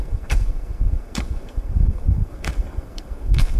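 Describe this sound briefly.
A wooden stick swung hard and beaten against brambles.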